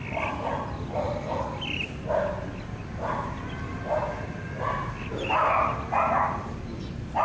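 A dog barking repeatedly: a dozen or so short barks at uneven intervals, loudest about five and a half seconds in and again near the end.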